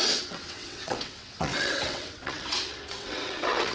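An electric fan switched on with a click about one and a half seconds in, then running steadily, with heavy breathing after exercise.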